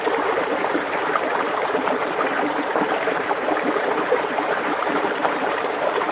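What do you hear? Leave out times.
Shallow creek flowing fast, a steady rippling babble of running water.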